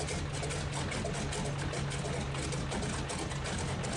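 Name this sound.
aircraft engine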